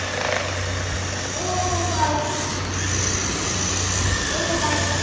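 Toy RC rock crawler's electric motor and gears running steadily as it tows a plastic toy tractor by a cable, with the toys' wheels rolling on a stone floor.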